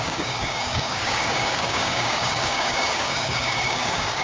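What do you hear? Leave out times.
Portable band saw running and cutting into rectangular metal tubing clamped in a vise, making a relief cut so the tube can be bent: a steady hiss of the blade in the metal with a thin high whine.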